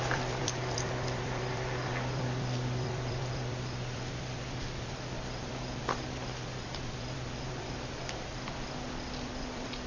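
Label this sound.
chain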